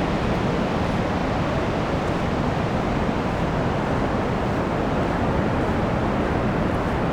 Soundscapes > Nature
Manzanita, 03/2025, footsteps on windy beach
Walking down the beach, sounds of footsteps and waves, the occasional sound of dog walking (but not barking)